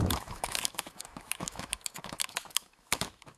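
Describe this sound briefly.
Handling noise of a small camera being picked up, moved and set down: a heavy thump.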